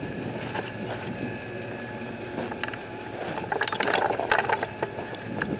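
Footsteps crunching over rocky, grassy ground as a carried camera jostles along, over a steady rumble of wind and handling noise on the microphone. A cluster of sharp clicks and crunches comes about four seconds in.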